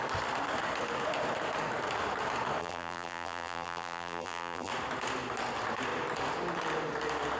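Table tennis rally: a quick, irregular run of sharp clicks as the celluloid ball is struck by rubber-faced paddles and bounces on the table, over steady background hall noise.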